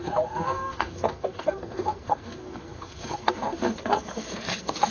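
Hens clucking softly, a scattering of short calls.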